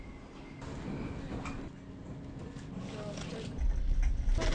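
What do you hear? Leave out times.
Indistinct voices and general shop noise.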